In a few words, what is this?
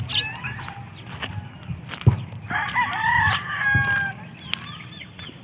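rooster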